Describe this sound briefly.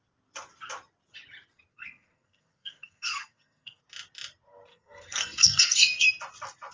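A mixed aviary of small cage birds chirping and squawking.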